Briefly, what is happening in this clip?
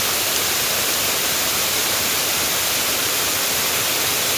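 Waterfall cascading over rock into a creek.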